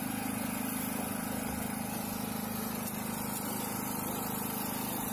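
Boat engine idling with a steady, even drone.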